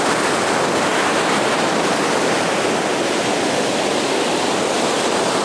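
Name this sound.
ocean waves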